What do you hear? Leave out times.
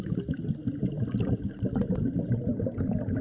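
Muffled underwater water noise picked up by a camera inside its waterproof housing: a dense low rumble with gurgling.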